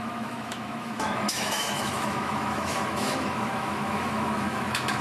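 Hot oil sizzling and crackling in a deep fryer as battered food fries, with a few clinks of a metal strainer, over a steady machine hum; the sizzle comes in about a second in.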